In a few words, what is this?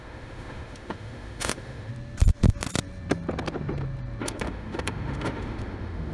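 power tool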